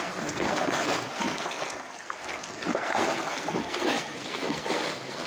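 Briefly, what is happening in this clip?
Shallow stream water splashing and sloshing as someone wades and dips a cloth sack through it, in irregular splashes.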